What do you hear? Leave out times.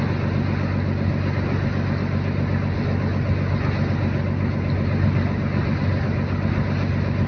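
A small boat's engine running steadily underway, heard from on board as a loud, even low drone with a broad hiss of water and wind over it.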